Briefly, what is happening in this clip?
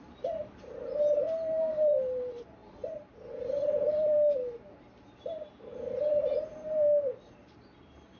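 Ringneck (Barbary) dove cooing.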